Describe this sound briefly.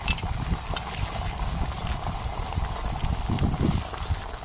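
Beaten egg mixture poured onto a hot iron griddle over a wood fire, sizzling steadily as it spreads and sets.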